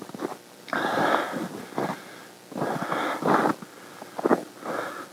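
A man's heavy breathing close to the microphone, short noisy breaths coming about once a second.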